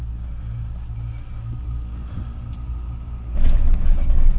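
Doppelmayr detachable eight-seater chairlift chair running along the haul rope with a steady low hum, then a loud rumble and clatter starting about three and a half seconds in as the chair's grip rolls over the sheaves on a lift tower.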